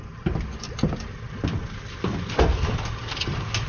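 An engine idling as a steady low rumble, with irregular knocks and bumps several times a second, some of them loud.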